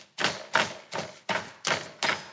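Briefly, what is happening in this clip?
A pestle pounds steamed glutinous rice in a wooden bowl.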